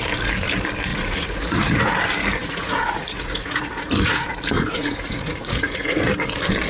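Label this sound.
stirring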